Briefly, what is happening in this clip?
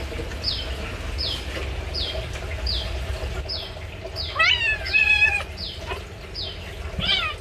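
Kittens meowing repeatedly: about ten short high-pitched calls that rise and fall in pitch, some in quick runs of two or three.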